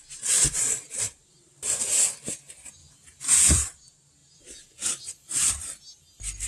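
Loose dry earth being scooped with a plastic bowl and poured out onto a ceiling as earth insulation: a string of short hissing scrapes and pours, about one a second, with a dull thump about halfway through.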